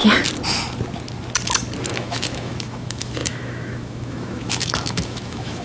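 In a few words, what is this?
baby toy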